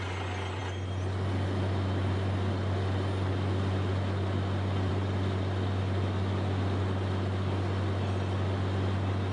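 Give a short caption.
Truck-mounted borewell drilling rig running under load: the engine and air compressor drone steadily with a constant hiss of compressed air.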